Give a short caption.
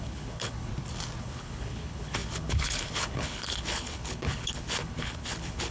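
Floam slime, slime packed with tiny foam beads, being poked, squeezed and pulled apart by hand.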